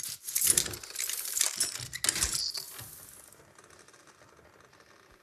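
A quick run of sharp mechanical clicks and clatters for about three seconds, then near silence.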